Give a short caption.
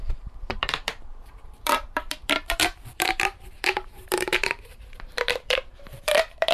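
Corrugated plastic pop tube being stretched and bent, its ridges snapping in an irregular string of sharp pops.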